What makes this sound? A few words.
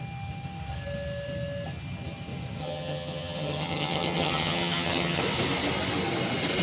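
freight train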